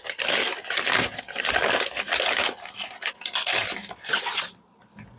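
A paper courier mailer being crumpled and torn open by hand: a dense run of crinkling and rustling that stops about four and a half seconds in.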